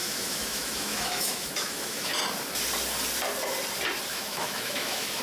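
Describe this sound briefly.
Kitchen clatter of metal utensils on ceramic bowls and pots.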